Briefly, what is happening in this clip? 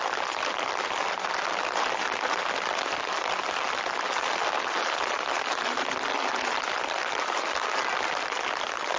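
Rain falling steadily, a dense patter of fine drops.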